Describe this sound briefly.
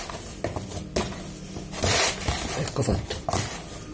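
A hand kneading a soft mashed-potato dough in a plastic bowl: irregular squishing and slapping strokes, with the bowl knocking and rubbing under the hand.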